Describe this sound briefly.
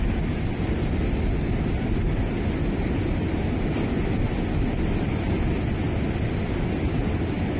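Fast mountain river rapids rushing, a steady, even wash of white-water noise.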